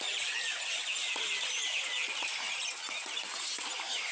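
Birds chirping busily and without pause, with scattered sharp taps of a tennis ball on the hard court and racket; the loudest tap comes near the end.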